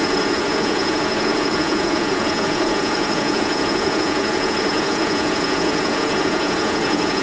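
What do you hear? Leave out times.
Brown & Sharpe No. 2 Plain horizontal milling machine running steadily, its arbor-mounted cutter milling a hard cast crank handle held in a vise. An even, unchanging cutting noise with a constant thin high whine.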